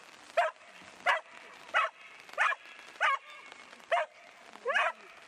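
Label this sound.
dog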